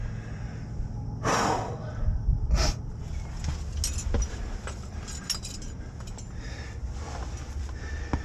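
Metal climbing gear on a harness clinking in a scatter of short light clicks, after two hard breaths or scuffs about one and two and a half seconds in, over a steady low rumble.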